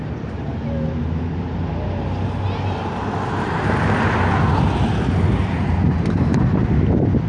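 Road traffic: a vehicle goes by, its noise swelling to a peak about halfway through and then fading, over a steady low hum.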